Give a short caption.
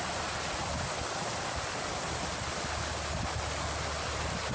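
Many jets of a large ornamental fountain splashing down into its basin: a steady rush of falling water, with a few brief low bumps.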